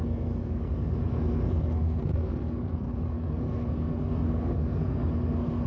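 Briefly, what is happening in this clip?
Alexander Dennis Enviro400 double-decker bus driving, heard from inside the passenger cabin: a steady low engine drone with a humming tone that shifts in pitch several times.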